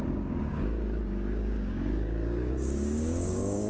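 Inline-four sport motorcycle engine accelerating away, its pitch rising steadily through the second half. A high hiss joins about three seconds in.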